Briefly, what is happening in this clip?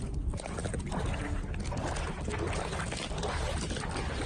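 Steady low wind rumble on the microphone, with scattered light splashes and drips of water as a plastic cup is lifted out of muddy floodwater.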